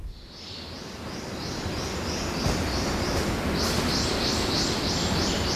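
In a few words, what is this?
animal call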